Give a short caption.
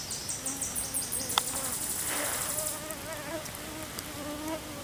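A flying insect buzzing close to the microphone.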